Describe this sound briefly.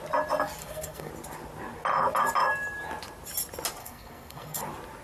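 Spoons and plates clinking and clattering as people eat.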